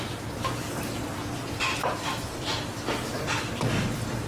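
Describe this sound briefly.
A large knife cutting steaks from a Japanese Spanish mackerel: irregular sharp knocks as the blade chops through the backbone and strikes the cutting board.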